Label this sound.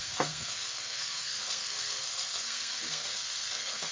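monkey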